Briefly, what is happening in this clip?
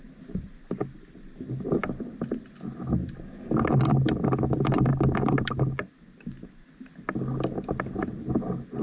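Underwater sound from a diver's handheld camera.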